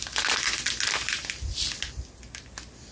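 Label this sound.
plastic bag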